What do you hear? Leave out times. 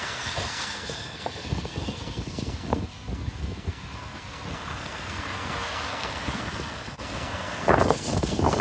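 Jeep Compass SUV drifted over loose dirt, its engine running under load and its tyres scrabbling through dirt and gravel, heard from outside the car.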